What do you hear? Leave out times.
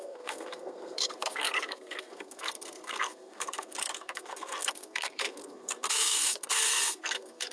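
Hand tools and loose bolts clinking and rattling in an engine bay while the wiper cowl is being unbolted: a scatter of short, sharp metal clicks and clatters.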